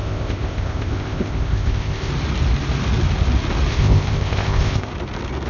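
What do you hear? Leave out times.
Heavy rain on a car's roof and windshield, heard from inside the cabin, over a steady low rumble.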